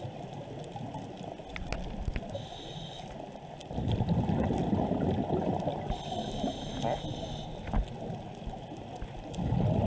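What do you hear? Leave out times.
Scuba diver breathing through a regulator underwater: three long rushes of exhaled bubbles, with a short hiss of inhaling between them.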